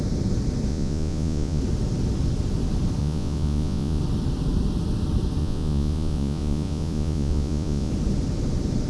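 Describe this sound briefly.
Monroe Institute Hemi-Sync binaural-beat audio.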